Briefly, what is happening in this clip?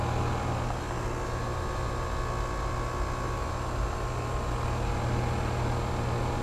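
Trane XE1000 Weathertron heat pump outdoor unit running with a steady low compressor hum.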